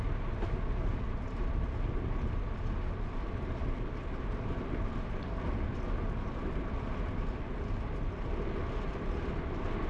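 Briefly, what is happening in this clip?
Steady wind rush on the microphone of a camera riding on a moving bicycle, with the rolling hiss of tyres on a paved bike path.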